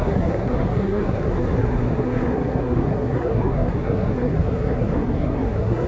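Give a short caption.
Steady road noise of a car cruising at highway speed, tyres on a concrete road and wind rushing past a camera mounted outside on the car's rear window.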